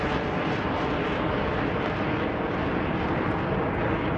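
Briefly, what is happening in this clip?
A Canadair CT-114 Tutor jet trainer flying overhead: the steady rush of its single turbojet engine, with a faint whine over it.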